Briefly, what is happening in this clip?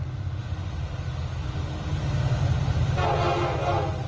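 CSX freight train's diesel locomotives approaching and passing close by, the deep engine rumble growing steadily louder.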